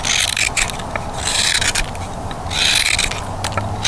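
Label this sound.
hook knife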